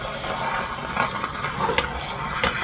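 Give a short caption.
Wooden spoon stirring cooked chickpeas and vegetables in a stainless-steel pot, a steady scraping and shuffling with light knocks of the spoon against the pot.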